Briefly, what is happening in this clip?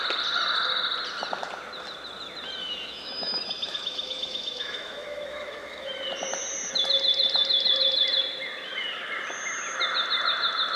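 Dawn chorus of several songbirds singing over one another: fast trills of rapidly repeated notes and shorter whistled phrases, one after another.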